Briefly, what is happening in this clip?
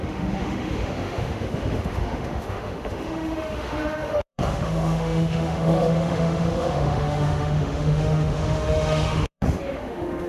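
Outdoor racetrack paddock ambience: a steady mechanical hum of engines and machinery.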